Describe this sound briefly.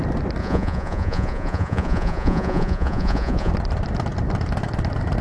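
Motorcycle engines running at low speed as a group of riders pulls away one after another. Under a steady low rumble.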